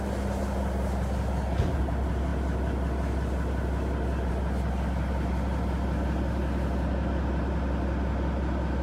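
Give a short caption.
Caterpillar diesel engine of a 1993 Peterbilt 379 idling steadily with a deep, even drone.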